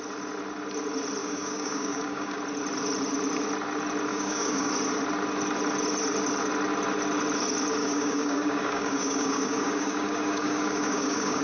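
Warco WM180 lathe running with a steady motor and drive hum while a radius cutter on the tool post cuts a ball on the end of the spinning workpiece. A cutting hiss swells and fades about every second and a half.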